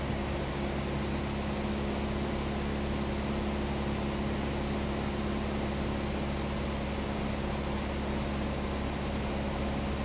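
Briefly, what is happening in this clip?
Piston engine and propeller of a single-engine high-wing light aircraft in flight, heard inside the cabin as a steady, unchanging drone.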